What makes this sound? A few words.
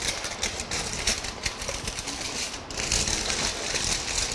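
aluminium foil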